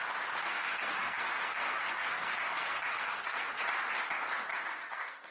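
Audience applauding, dense clapping that tapers off near the end.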